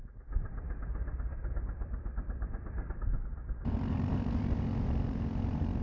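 Race kart's Briggs & Stratton LO206 single-cylinder four-stroke engine running hard at racing speed on board. About three and a half seconds in, the sound cuts from a muffled engine note to a clearer, steady one.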